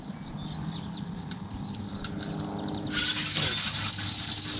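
Spinning reel cranked fast, taking up line as the hooked fish swims toward the boat: a steady high whirr starts suddenly about three seconds in, after a few light clicks.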